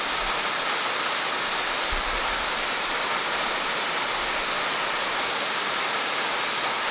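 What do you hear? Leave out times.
Waterfall: a steady rush of water falling onto rock.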